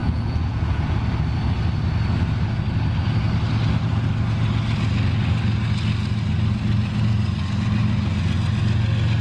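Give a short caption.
GE ES44 diesel-electric freight locomotives (ES44C4 and ES44AH) passing slowly at close range: a loud, steady low diesel engine rumble.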